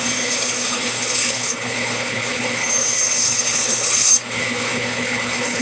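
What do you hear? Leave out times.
Scattered taps and handling clicks.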